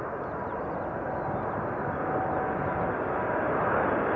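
Airbus A380 airliner on final approach, gear down, its four jet engines making a steady rushing hum with a faint whine that grows louder as it comes closer.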